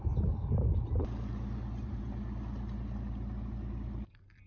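About a second of gusty wind rumble on the microphone, then a steady, low engine-like drone that cuts off suddenly near the end.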